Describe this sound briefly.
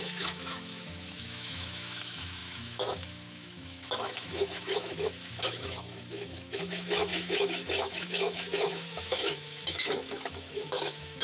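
Metal spatula scraping and clanking against a steel wok as diced pumpkin and scrambled egg are tossed together, over a steady sizzle of frying.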